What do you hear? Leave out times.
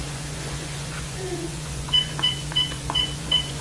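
Cordless phone keypad beeping faintly as a number is dialed.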